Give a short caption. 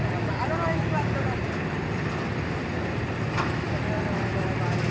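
An SUV engine running at a steady low idle as the Toyota Land Cruiser Prado creeps down a steep steel ramp, with scattered voices of onlookers and a few light clicks.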